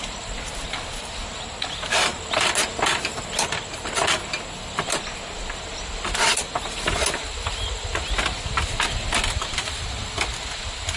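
Folding aluminium camp table being assembled: an irregular series of light metal clicks and clacks as its frame and legs are handled and snapped into place, a few sharper ones in the middle.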